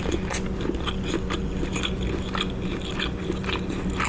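A person chewing a mouthful of seafood with lips closed, close to the microphone: soft, wet mouth clicks and smacks, about three a second and uneven.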